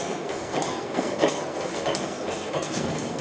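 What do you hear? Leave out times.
Antique Deutz horizontal stationary gas engine with a crosshead, running slowly.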